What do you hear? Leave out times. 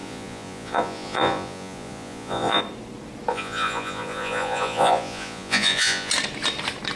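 Buffer solution poured into a glass Erlenmeyer flask, with a few sharp, ringing glass clinks and a run of small ticks and liquid sounds during the pour.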